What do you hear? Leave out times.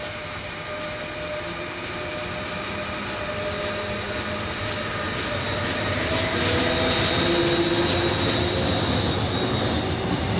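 Electric passenger train running through the station.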